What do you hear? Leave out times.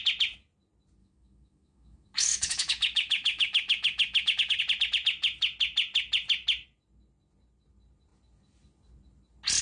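Kapas tembak bulbul singing its rough, tightly packed rattling trill (besetan rapat kasar). Two short calls come first.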